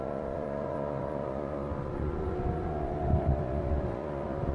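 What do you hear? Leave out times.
Model 5 mechanical outdoor warning siren winding down.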